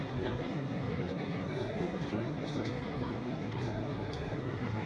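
Inside a moving bus: a steady low rumble of engine and road noise, with a faint tone rising in pitch for a couple of seconds about half a second in as the bus picks up speed.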